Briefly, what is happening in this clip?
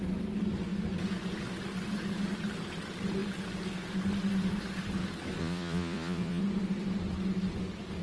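An LGB G-scale cog locomotive's electric motor and rack gearing running with a steady hum as it climbs a steep rack grade, mixed with the splashing of a small garden waterfall.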